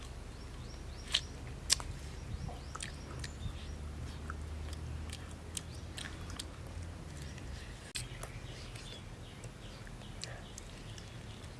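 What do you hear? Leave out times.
Grilled fish bones being broken apart by hand and chewed: scattered sharp crackles and crunches, some single loud snaps.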